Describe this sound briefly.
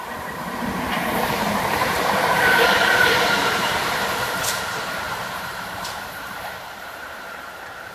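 Southern electric train running through the station at speed without stopping.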